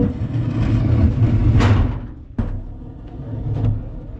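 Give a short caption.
Round wooden fence posts being loaded onto a trailer: light steps and knocks.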